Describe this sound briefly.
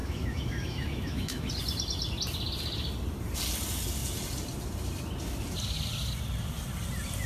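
Outdoor ambience: a steady low rumble with a few short bird chirps, and the background changes abruptly several times.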